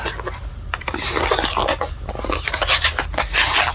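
A small paperboard box of plastic bandages being pulled and torn open by hand: scratchy tearing and crackling of cardboard with sharp clicks, in two busier stretches, the louder one near the end.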